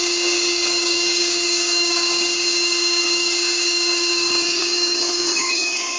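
Dremel rotary tool running at a steady high whine, spinning a stub of 2.85 mm 3D-printer filament against a crack in a 3D-printed part to friction-weld it, with a faint rubbing hiss over the whine.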